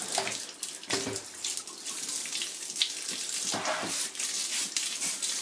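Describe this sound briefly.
Water running and splashing unevenly as the stainless-steel malt pipe of a Speidel Braumeister brewing kettle is rinsed out.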